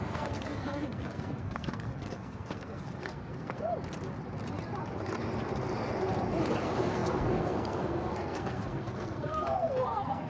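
Distant voices of softball players and spectators calling out and chattering, none of it close enough to make out, with scattered light clicks.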